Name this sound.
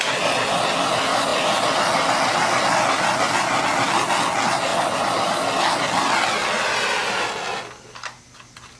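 torch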